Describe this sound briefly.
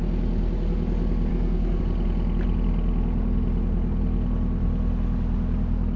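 An engine running steadily, a low even drone with a stack of steady tones above it.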